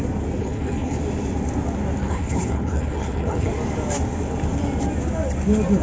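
Steady low rumble of a Yutong coach's engine idling, heard from inside the passenger cabin, with faint voices in the background.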